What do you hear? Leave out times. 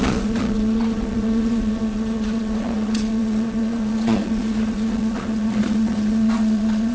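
Hydraulic garbage compactor press running, its power unit giving a steady even-pitched hum, with a few light knocks and scrapes of trash.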